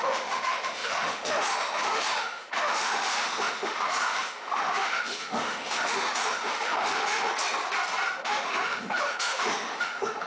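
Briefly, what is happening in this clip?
Staffordshire bull terrier playing tug on a rope tied to a Bowflex home gym's cable. The pulleys, cable and flexing rods rattle and clank continuously as the dog yanks and thrashes, with the dog's growling mixed in and a couple of brief lulls.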